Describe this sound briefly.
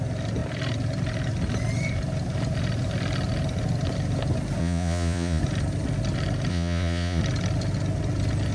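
An engine running steadily at an even pitch, a continuous low hum with faint ticks and rattles over it.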